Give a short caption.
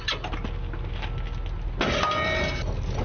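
Pickup truck engine idling with a steady low rumble while a trailer is hitched to it.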